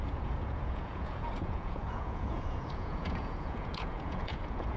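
Steady low rumble aboard a small open boat, wind buffeting the microphone, with two sharp clicks near the end.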